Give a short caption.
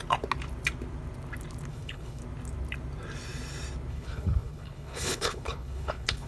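A person chewing and biting food, the fried seaweed rolls and omelette rice, with scattered sharp clicks and some crunching.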